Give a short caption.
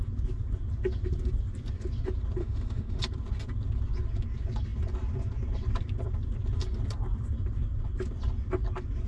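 Newborn puppies suckling at their mother dog's teats: many small wet clicks and smacks with occasional short squeaks, over a steady low rumble.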